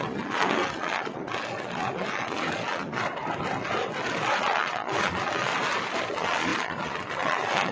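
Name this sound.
wind noise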